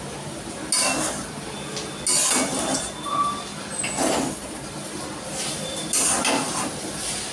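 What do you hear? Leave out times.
Metal spatula scraping and knocking against a metal wok while noodles are stir-fried, a string of sharp clanks and scrapes at irregular intervals.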